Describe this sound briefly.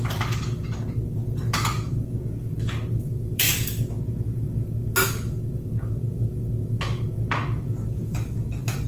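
Irregular sharp clicks and small knocks of a screwdriver working Phillips head screws out of a plastic motorcycle fender and turn-signal assembly as the part is turned in the hands, over a steady low hum.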